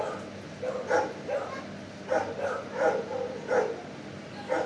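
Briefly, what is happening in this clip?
Dogs in a shelter kennel block barking and yipping.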